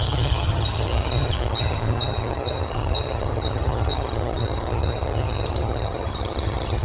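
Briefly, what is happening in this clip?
Forest birdsong: a small songbird repeats a high two-note phrase in a quick, even series, in long runs, with other birds calling now and then.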